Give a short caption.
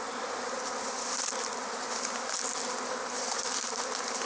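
A honeybee swarm humming steadily: the dense buzz of many bees flying around the freshly settled swarm cluster.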